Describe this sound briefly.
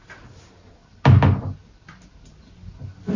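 Household handling sounds: a series of dull knocks and thuds, like a cupboard door or objects being set down.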